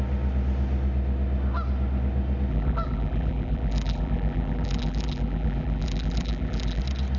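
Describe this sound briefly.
Two CN diesel freight locomotives running steadily as they approach hauling a loaded ore train, a deep continuous engine drone.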